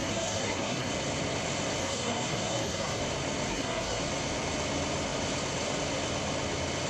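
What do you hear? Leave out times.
Engine of a utility bucket truck running steadily at idle, driving the hydraulics as the Altec aerial boom swings and lowers.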